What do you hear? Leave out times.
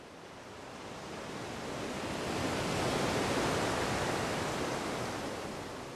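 Ocean surf.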